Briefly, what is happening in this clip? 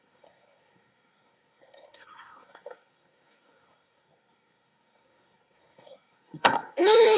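A boy drinking hot sauce straight down from a glass: mostly quiet, with a few faint clicks and swallows.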